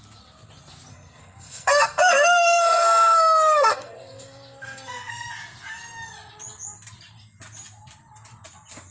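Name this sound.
rooster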